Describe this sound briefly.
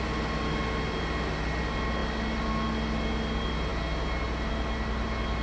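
Aerial ladder truck's engine and hydraulic drive running steadily as the ladder raises the basket, with several steady whining tones.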